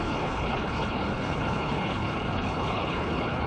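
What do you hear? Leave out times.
Yamaha FJ-09 sport-touring motorcycle cruising at a steady speed: its three-cylinder engine running evenly under a loud, constant rush of wind and road noise, with no shifting or revving.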